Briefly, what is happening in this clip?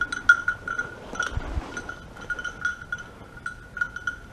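A hunting setter's collar bell jingling in irregular clusters as the dog moves through the undergrowth.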